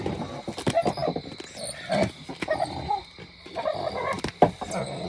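Irregular low animal grunts and growls, with a few sharp knocks mixed in.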